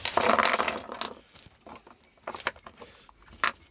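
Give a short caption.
Small metal bolts dropped into a container.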